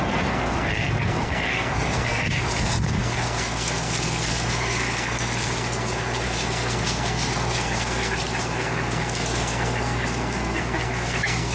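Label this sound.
duck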